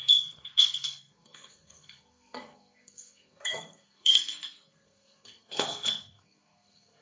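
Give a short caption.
Metal cutter heads on steel shafts for a dowel-making machine being handled and knocked together, giving a quick series of sharp, ringing metal clinks.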